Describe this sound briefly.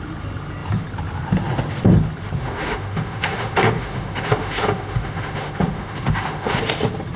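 Pages of a paperback activity book being opened, turned and flipped by hand: paper rustling and flapping with irregular taps and soft thumps of the book and hands on a table.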